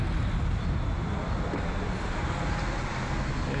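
Steady low background rumble, the kind that road traffic makes, with a single spoken word near the end.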